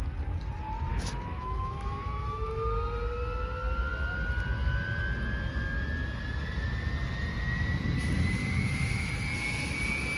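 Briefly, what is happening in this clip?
Bell UH-1D Huey helicopter's turboshaft engine starting up: a whine rises steadily in pitch as the turbine spools up, over a low rumble, while the main rotor begins to turn.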